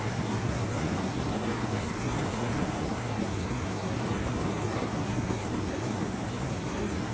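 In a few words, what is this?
floodwater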